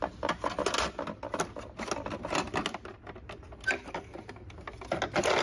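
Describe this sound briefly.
A large plastic toy ambulance handled in a cardboard box: scattered plastic clicks, knocks and rattles, with rubbing and scraping against the cardboard.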